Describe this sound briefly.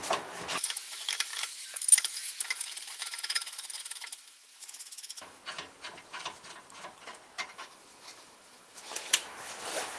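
Light metal clicks and scraping from hand tools and steel as the rear brake caliper bracket bolts are threaded in and run down.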